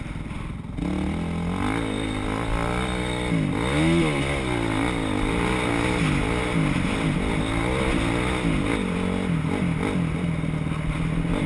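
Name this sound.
dirt bike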